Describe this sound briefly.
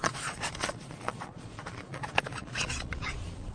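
Cardboard box of a tyre puncture repair kit being opened and its contents handled: irregular scrapes, rustles and light clicks of cardboard and plastic.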